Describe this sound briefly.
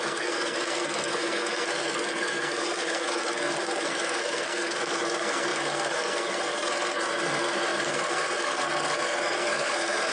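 Domestic sewing machine on a quilting frame running steadily, free-motion stitching a stipple pattern.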